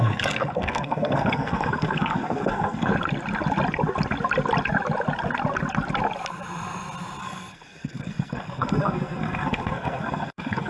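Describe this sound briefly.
A scuba diver's exhaled air bubbling out of the regulator and rushing past the underwater camera in long bubbling bursts. Three short lulls between the bursts mark the breaths.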